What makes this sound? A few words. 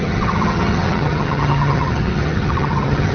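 animal calls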